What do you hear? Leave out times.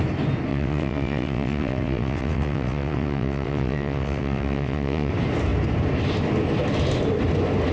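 NYC Subway 7 train pulling out of an elevated station and picking up speed, heard from inside the car. A steady low rumble.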